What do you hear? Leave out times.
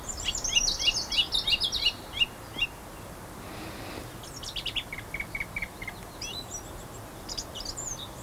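Birds singing outdoors: bursts of quick high chirps and trills.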